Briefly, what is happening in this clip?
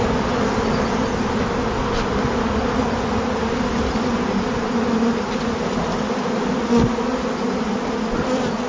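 Wild honeybee swarm buzzing as it is hived into a box: a dense, steady hum.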